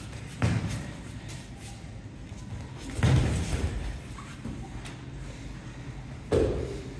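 Judo players grappling on mats: three sudden thuds of bodies hitting the mats, the loudest a little over two and a half seconds in as the pair goes down to the ground, with shuffling and scuffling between them.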